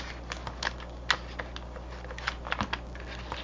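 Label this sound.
goggles handling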